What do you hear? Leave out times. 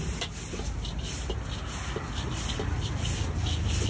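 Noodles and vegetables sizzling in a large wok over a gas burner, with a steel ladle scraping and knocking against the wok as they are stir-fried.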